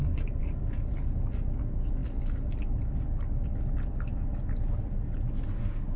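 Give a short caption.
A person chewing a mouthful of crispy breaded chicken nugget close to the microphone: many small, irregular chewing clicks over a steady low hum.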